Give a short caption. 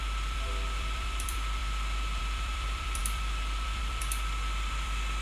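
Computer mouse clicking now and then, about six single clicks at uneven intervals, over a steady hiss with a faint constant tone.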